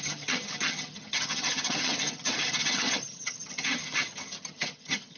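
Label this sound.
hand saw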